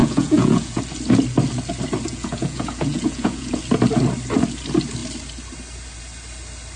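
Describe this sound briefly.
Hot water running from a kitchen faucet into a stainless steel sink as a plastic ketchup bottle is rinsed under it, the bottle rinsed to flush out leftover soap.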